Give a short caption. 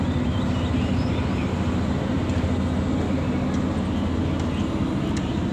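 Birds chirping over a steady low hum.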